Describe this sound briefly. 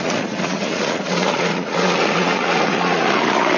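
Motorboat engine running steadily, with its pitch drifting slightly, under wind and water noise.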